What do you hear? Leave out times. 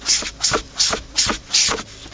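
Black rubber-gloved hands rubbing and squeezing a rubber-sheathed AC power cord, pulling its loose outer sheath back over the wires by hand: squeaky rubbing strokes.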